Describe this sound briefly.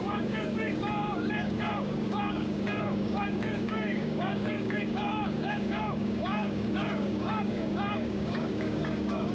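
Steady loud drone of a C-47 Dakota's twin radial engines heard inside the cabin, with the open jump door letting in air noise.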